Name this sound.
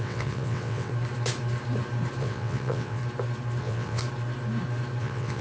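screwdriver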